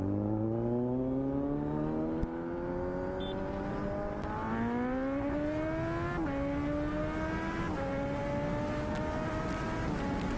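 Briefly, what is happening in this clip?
Kawasaki Z900 inline-four with an SC-Project aftermarket exhaust accelerating hard. The engine note climbs steadily in pitch, and several quickshifter upshifts each cut it sharply lower before it climbs again. Wind noise grows as the speed rises.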